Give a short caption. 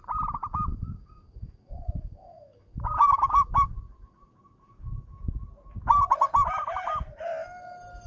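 Zebra dove (perkutut) singing.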